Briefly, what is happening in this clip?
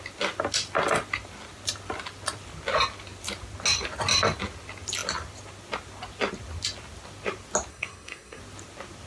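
Close-up sounds of two people chewing and biting into fried chicken and noodles, with scattered sharp clicks and taps.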